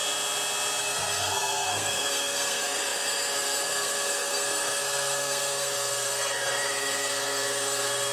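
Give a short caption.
CNC router spindle running steadily at high speed with an end mill while making a light facing pass, skimming a few thousandths off the top face of a small part.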